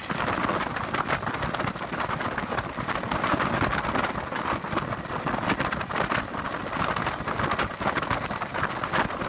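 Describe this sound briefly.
Steady road and wind rush from a moving vehicle, with dense crackling across the microphone.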